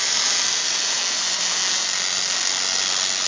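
Spark plug on an MSD capacitor-discharge ignition firing in multiple-spark-discharge mode, several sparks across the gap on each trigger: a steady, fast crackling buzz.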